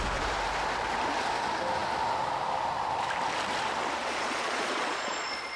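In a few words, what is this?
ocean waves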